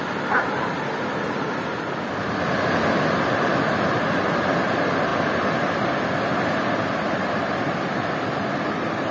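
Ocean surf: a steady rushing wash of breaking waves, growing a little louder about two seconds in.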